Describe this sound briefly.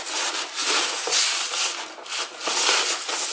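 Thin low-density polyethylene protective bag crinkling and rustling as it is pulled and bunched off a monitor, coming in repeated swells with a couple of brief pauses.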